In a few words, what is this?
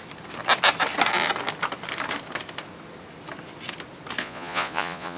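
plastic packaging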